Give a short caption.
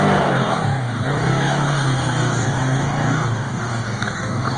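Utility ATV engine revving up and down as the quad drives through snow, its pitch rising and falling several times.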